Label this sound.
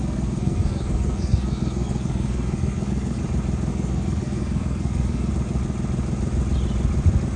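diesel train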